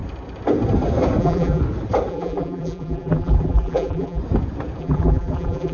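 Wind buffeting the microphone with a steady low rumble, over rustling and a few sharp knocks as a worker climbs into and moves about a trailer loaded with square hay bales.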